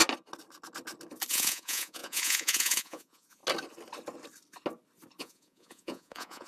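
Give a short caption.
Loose steel nails and staples clinking, rattling and scraping against each other and against metal cans as they are stirred and handled, with many short clicks and a few brief high rings.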